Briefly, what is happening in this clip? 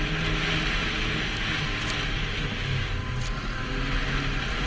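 Snowmobile engine running under way.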